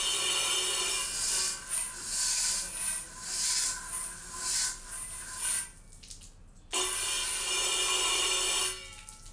Soundscapes > Urban
Garden Hose in Jet Mode - Cleaning Metal Pet Bowl
Garden Hose in Jet Mode. I am cleaning a quite dirty metallic pet bowl in my suburban yard. A bit of suburban neighbouhood ambience is heard on the background. Recorded with Tascam DR-05X portable mini recorder.
ambience, Garden-Hose, water-fx, water-effect, metal-fx, metal-effect, Water, Metal, Hose, household, cleaning